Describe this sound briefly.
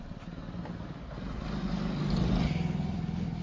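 A motor vehicle drives past.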